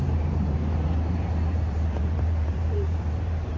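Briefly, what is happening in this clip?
City street traffic: a steady low engine rumble with a wash of road noise, holding level throughout.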